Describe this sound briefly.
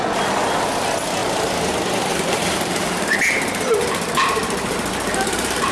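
Busy street noise: vehicle engines running amid many voices talking.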